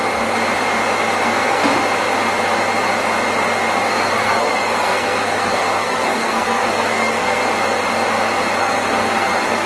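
Water jetting under pump pressure from several holes drilled in a plastic supply pipe on a leak-test rig, with the rig's electric pressure pump running. It makes a steady, loud hiss over a constant hum and a thin whine. The pipe is leaking at every hole.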